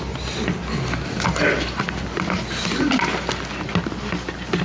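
Hymnal pages turning and rustling in a congregation, with scattered small knocks and clicks and brief faint murmuring.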